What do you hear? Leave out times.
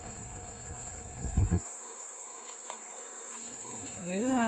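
Steady high-pitched drone of crickets or other insects, with a low rumble on the microphone that comes and goes.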